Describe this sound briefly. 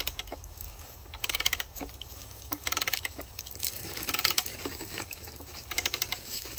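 Ratchet handle being worked back and forth to turn a screw-type log splitter into the side grain of a log, its pawl clicking in short irregular runs. The screw is not gaining grip: its threads are pulling the soft, punky wood out.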